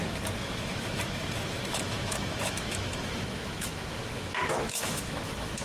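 Scattered metallic clicks and clinks of a nut driver, nuts and clamp hardware being worked on a steel recloser control box. A louder cluster of rattles comes about four seconds in, over a steady background hum.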